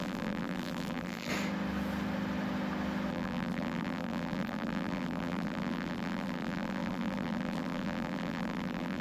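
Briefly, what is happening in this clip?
Panasonic microwave oven running with its casing off: steady mains hum from the high-voltage transformer and the cooling fan while the newly fitted LG 2M213 magnetron heats a glass of water.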